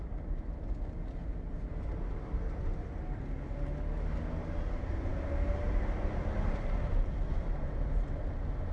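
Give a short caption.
In-cabin driving noise of a 2002 BMW E39 520i, a straight-six with a five-speed manual, under way: steady heavy engine and road rumble.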